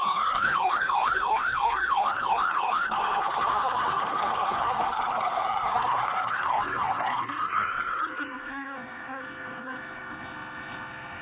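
Fire engine sirens sounding: a wail that sweeps repeatedly up and down, turning into a fast warble for a few seconds. About eight seconds in it changes to one long tone that rises, then slowly sinks in pitch.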